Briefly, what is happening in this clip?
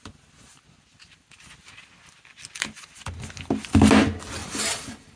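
Paper handling from a sticker book: faint peeling and tapping.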